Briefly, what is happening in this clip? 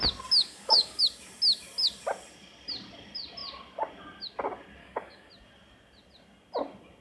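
A chick peeping again and again in short, high, falling peeps, with a desi hen clucking low and short now and then.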